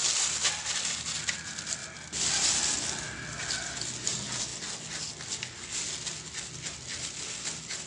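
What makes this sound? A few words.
trowel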